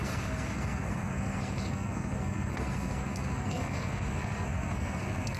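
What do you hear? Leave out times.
A small engine running steadily at idle, with a few faint clicks over it.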